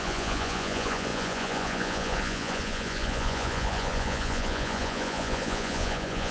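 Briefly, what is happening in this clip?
Steady rush of running water from a mountain stream, a continuous noisy wash that does not change its character.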